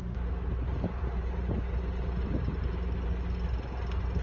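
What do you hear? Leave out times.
Steady low drone of the ferry's machinery, a hum of several low tones.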